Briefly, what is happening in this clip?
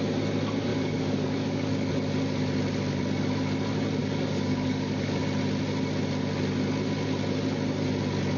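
Diesel engine of a JCB 3DX backhoe loader running steadily at constant speed while the backhoe works.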